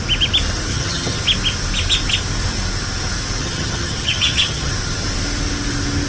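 A duckling peeping faintly in short high peeps, grouped in twos and threes, four times over.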